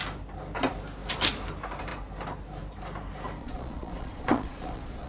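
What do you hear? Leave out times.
Wooden folding sofa base being unfolded, its frame pivoting down from upright to flat with a few scattered clicks and knocks from the wooden joints.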